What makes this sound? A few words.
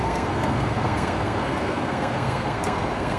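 rumble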